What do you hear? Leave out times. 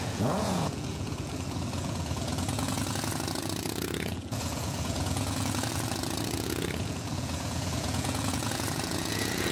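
Motorcycles riding past one after another, each engine's pitch rising and falling as the riders open and ease the throttle.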